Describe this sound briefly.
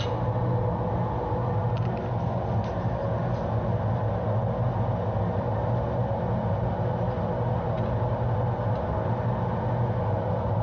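A steady low mechanical hum runs throughout.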